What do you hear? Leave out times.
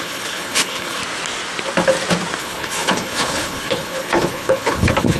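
A goat and a dog moving about on wooden deck boards: scattered light clicks and taps.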